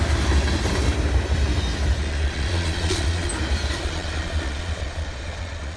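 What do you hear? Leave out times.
Covered hopper cars of a freight train rolling past with a steady low rumble and a few sharp clicks from the wheels.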